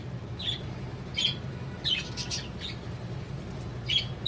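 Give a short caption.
Budgerigars chirping.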